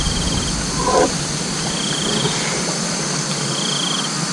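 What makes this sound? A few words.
insect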